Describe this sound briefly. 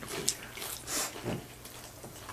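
Eating sounds: people chewing and crunching hard taco shells topped with spicy noodles.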